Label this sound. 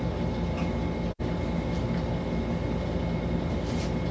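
hum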